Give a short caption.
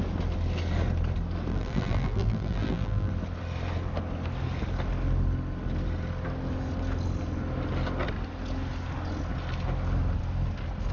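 Sailboat's motor running steadily with a low, even hum, while the mainsail rustles and flaps as it is hoisted up the mast, with wind on the microphone.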